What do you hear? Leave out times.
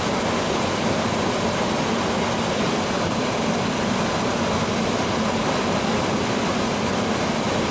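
Small waterfall pouring over a rock ledge into a shallow pool: a steady, unbroken rush of falling and splashing water.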